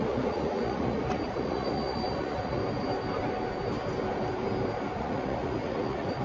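Nickel Plate Road #514 diesel locomotive's engine idling steadily, with a faint constant high whine over it.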